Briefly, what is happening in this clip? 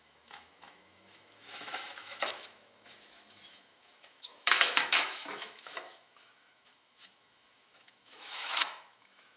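Hand work on wood: short separate bursts of scraping and rubbing.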